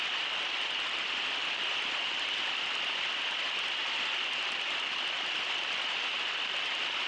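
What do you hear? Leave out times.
Steady rush of river water running over shallow riffles: an even hiss that doesn't change.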